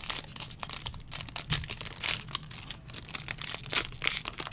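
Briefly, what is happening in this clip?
Foil wrapper of a 2021 Inception baseball card pack crinkling and tearing as it is ripped open by hand, in a run of sharp, irregular crackles.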